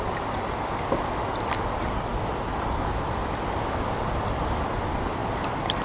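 Steady low rushing noise of open water around a kayak, with a few faint small clicks.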